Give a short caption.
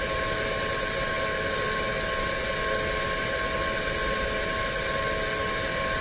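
Steady machine hum and hiss with several constant tones, unchanging throughout, heard from a camera underwater inside an aquarium tank.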